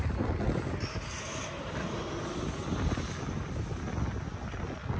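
Steady rumble of city street traffic, with a brief high squeal about half a second in.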